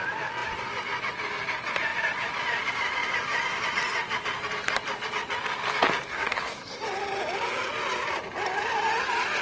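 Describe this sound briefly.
Tamiya CC01 radio-controlled crawler's electric motor and gearbox whining, the pitch rising and falling with the throttle, over the crunch of its tyres on gravel.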